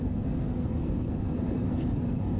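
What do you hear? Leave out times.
Jet airliner's turbofan engines at takeoff power, heard inside the cabin at a window seat over the wing: a loud, steady rush of engine and air noise with a steady low hum running through it as the plane lifts off.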